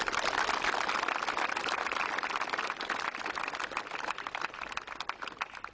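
A crowd applauding: dense clapping that starts suddenly and thins out toward the end.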